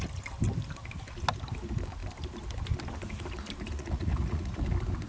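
Water pouring in a steady stream from the spout of a 20-litre plastic jerrycan into a metal cooking pot, over a low rumble.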